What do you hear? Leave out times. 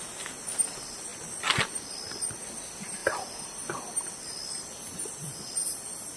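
Forest insects calling.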